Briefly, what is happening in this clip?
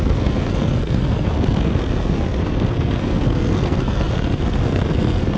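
Dirt bike engine running steadily at cruising speed on pavement, mixed with wind rush, with no shifts or big changes in speed.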